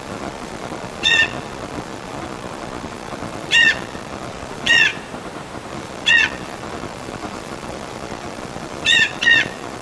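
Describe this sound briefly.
Turkey calls.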